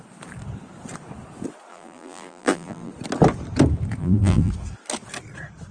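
Footsteps on asphalt, then sharp clicks and knocks of a car door's handle and latch as the door is opened. Bumps and rustling follow as someone leans into the rear seat of the car.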